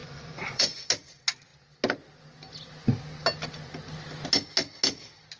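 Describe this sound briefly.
Steel hammer striking a pry bar in quick clusters of three or four sharp metallic clinks, with short pauses between, as the bar is driven in to pry open the trim of a house's overhang. A low hum runs underneath at times.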